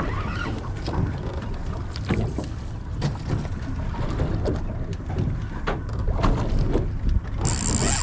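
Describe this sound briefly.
Wind on the microphone and sea noise around a small fishing boat.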